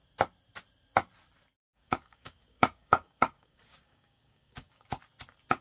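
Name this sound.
chopping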